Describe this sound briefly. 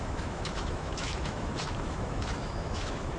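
Footsteps on a dirt path strewn with dry fallen leaves.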